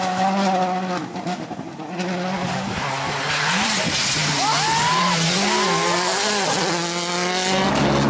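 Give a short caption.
Rally cars driven flat out past the roadside, their engines revving up and dropping back over and over through gear changes, with some tyre noise. Several separate passes follow one another.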